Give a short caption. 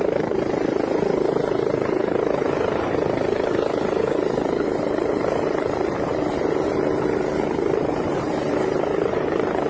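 Eurocopter EC145 rescue helicopter hovering at very close range: a loud, dense rush of rotor noise.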